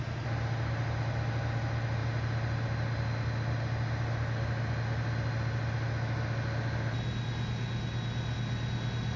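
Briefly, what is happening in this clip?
Engine running steadily at one speed: a constant low drone with faint steady high-pitched whines over it.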